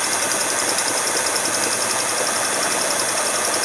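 Small electric motor of a homemade wooden line-winding machine running steadily, spinning a spool as it winds kite line onto it.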